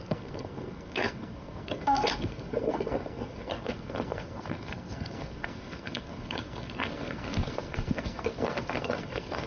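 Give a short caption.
Close-miked biting and chewing of sauced Korean fried chicken (yangnyeom chicken), with irregular crunches of the fried coating.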